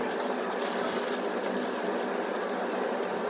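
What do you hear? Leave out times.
Steady indoor room noise, a low hum and hiss.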